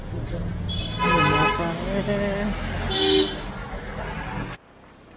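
Street traffic with a steady engine rumble and vehicle horns: one horn held for about a second about a second in, and a short, sharp honk about three seconds in. The sound drops off suddenly near the end.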